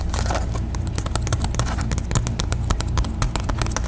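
Fingernails tapping and scratching on a glittery police-style cap, an irregular run of light, crisp taps that grows denser from about a second in.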